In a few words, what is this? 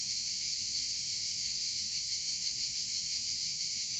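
cricket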